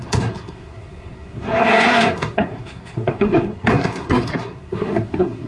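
Steel plates of a belt grinder frame clanking and scraping against clamps and a steel table top as the clamped assembly is moved and squared up: scattered sharp knocks, with a longer metal scrape about one and a half seconds in, the loudest sound.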